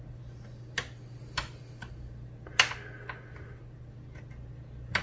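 Sharp plastic clicks and snaps from plastic pry tools working along the seam of an MSI GE75 laptop's bottom cover as its retaining clips pop loose, spaced apart with the loudest about two seconds in and a quick run of clicks near the end. A faint low hum lies underneath.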